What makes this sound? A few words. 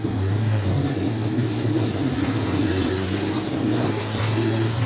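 engine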